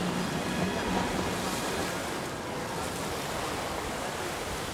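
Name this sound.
outboard engine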